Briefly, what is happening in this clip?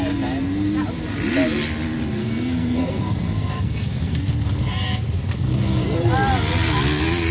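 Dirt bike engines running and revving repeatedly, with voices talking over them.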